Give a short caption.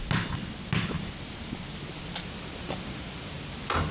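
A basketball bouncing on a concrete court as it is dribbled.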